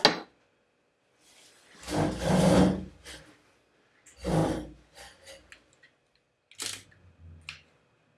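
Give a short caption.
Tools and objects being handled and set down on a wooden workbench: irregular knocks and clatter with short rummaging stretches.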